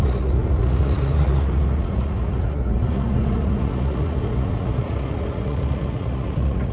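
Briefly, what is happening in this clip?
Steady low engine and road rumble heard from inside a truck cab as the truck drives slowly.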